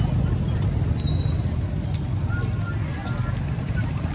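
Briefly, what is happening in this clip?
Busy roadside street ambience: a steady low rumble of motorbike traffic with people talking nearby.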